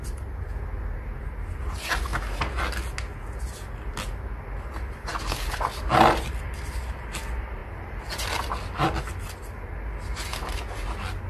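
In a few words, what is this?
page turning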